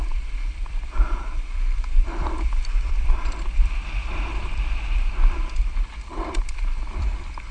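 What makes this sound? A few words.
breathing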